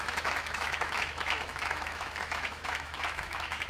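Audience applauding: many hands clapping at once in a steady, dense patter.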